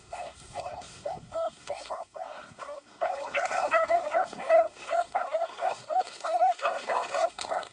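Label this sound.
hound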